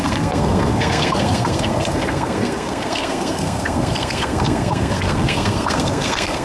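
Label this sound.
kayak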